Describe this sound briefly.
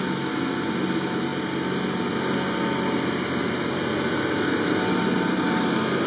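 Water truck's diesel engine running as the truck drives up and passes close by, growing steadily louder, over the hiss of its rear spray bar wetting the dirt.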